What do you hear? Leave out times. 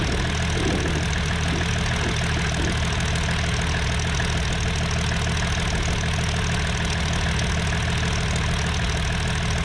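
Fairchild PT-26's Ranger six-cylinder inverted inline engine running steadily at low ground power, near idle, while the trainer taxis.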